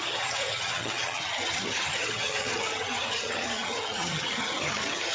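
Fast, shallow river rushing over stones: a steady gush of water.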